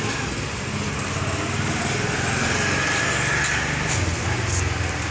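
A small vehicle engine running steadily at low revs, growing a little louder toward the middle.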